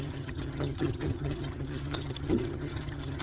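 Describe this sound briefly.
A mountain bike being ridden along a dirt trail: a steady low rumble of tyres and wind buffeting the microphone, with scattered clicks and rattles.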